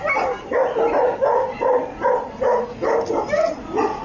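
A dog barking in a rapid, even series of short barks, about two and a half a second.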